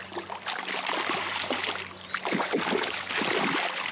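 A hooked rainbow trout thrashing at the water's surface, making a run of irregular splashes.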